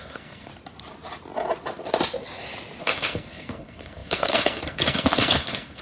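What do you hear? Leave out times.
Panini Playoff football card packaging being handled and opened by hand.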